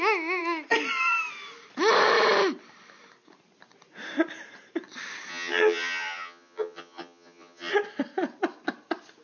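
Laughter and giggling in bursts: a wavering high-pitched laugh at first, a loud breathy burst about one and a half seconds in, then quieter breathy giggles and a quick run of short chuckles near the end.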